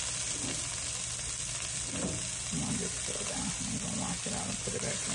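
Shredded trumpet mushrooms and chopped bell peppers sizzling steadily in oil in a frying pan.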